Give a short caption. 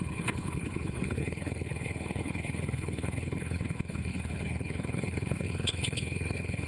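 Suzuki Raider 150 motorcycle engine, a single-cylinder four-stroke, heard from a camera mounted on the bike as it pulls away and rides along.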